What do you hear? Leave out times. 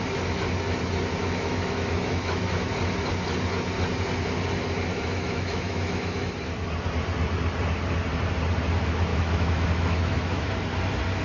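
Diesel engine of a Limited Pro Stock pulling tractor idling steadily with a low, even rumble.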